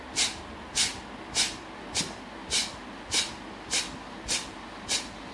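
A man doing kapalbhati breathing: a steady run of short, forceful exhalations through the nose, each a sharp hissing puff, about three every two seconds, eleven in a row.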